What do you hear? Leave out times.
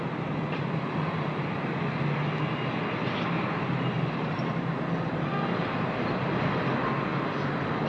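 Steady city street traffic noise with a low hum, broken by a few faint clicks.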